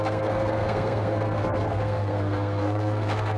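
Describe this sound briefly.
Daimler Ferret armoured scout car's Rolls-Royce straight-six petrol engine and drivetrain running steadily while it drives slowly, heard from on board: a loud, deep, even drone with a steady whine over it.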